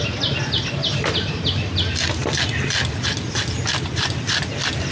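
Taro flower buds being sliced against an upright bonti blade: a rhythmic run of crisp cuts, about three to four a second.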